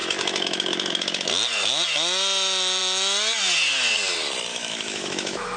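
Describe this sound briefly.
Two-stroke chainsaws of about 50 cc running in a string of short clips. The engine pitch rises and falls as they rev and cut through wood, with a steadier stretch of running in between.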